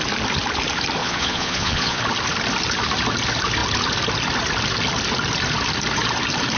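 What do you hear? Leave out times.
Small waterfall splashing over rocks into a pool, a steady rush of water heard close up.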